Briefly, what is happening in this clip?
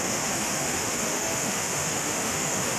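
Small waterfalls and cascades rushing over mossy rock, a continuous, even rush of falling water.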